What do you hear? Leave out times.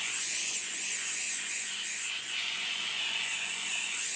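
McCulloch 1375 steam cleaner jetting steam straight through a fabric seat belt.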